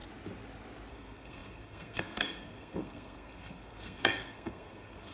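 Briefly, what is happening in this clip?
Cutlery and dishes handled during food preparation.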